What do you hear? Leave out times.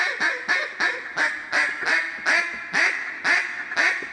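Duck quacking in a long, rapid, even series.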